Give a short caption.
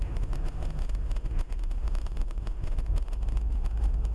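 Steady low rumble of a car, heard from inside its cabin, without a break or any sudden impact.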